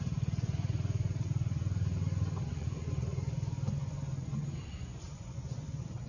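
An engine running with a steady low drone, quieter from a little after four and a half seconds in.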